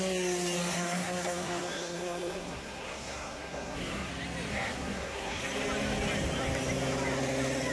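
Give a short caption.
48cc racing scooter engines running at high revs.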